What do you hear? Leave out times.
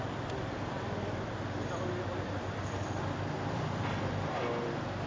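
Street traffic noise, with a car running as it drives slowly past, and people talking in the background.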